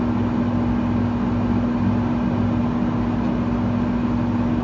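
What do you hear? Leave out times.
Steady machine hum with one constant low tone under an even hiss, unchanging throughout.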